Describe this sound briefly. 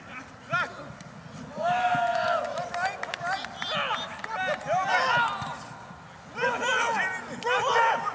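Men shouting during a rugby match: several voices calling and yelling across the pitch, overlapping in bursts, with no clear words.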